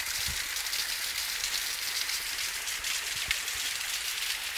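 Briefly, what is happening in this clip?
Small spring-fed waterfall spilling down a rock face and splashing onto stones: a steady, even hiss of falling water.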